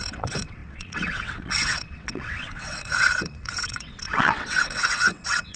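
Fishing gear being handled in a kayak: irregular knocks and scrapes against the hull, with the mechanical clicking of a fishing reel as the rod is worked after a bite on the float.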